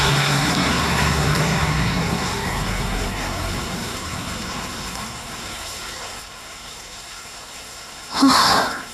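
City bus engine pulling away, its low hum and a faint whine falling in pitch fading out over about seven seconds under a steady hiss of rain. Near the end comes a short sigh.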